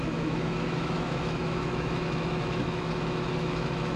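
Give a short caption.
Band sawmill running steadily as its saw head travels along a white pine log, the band blade cutting a board off it over the drone of the mill's engine.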